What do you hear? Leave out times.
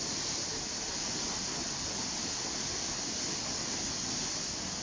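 River in flood, churning as whitewater rapids: a steady, even rushing of water.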